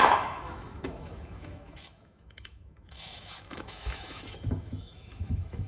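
Small pet monkey clambering over a wooden cabinet and a plastic hamster cage: scattered light knocks, creaks and rustles, with a longer rustle about three seconds in.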